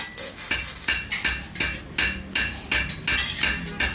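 Pliers scraping and clinking against the inside of a titanium Honda CBR1000 racing muffler in quick, irregular strokes as leftover packing fibres are pulled out.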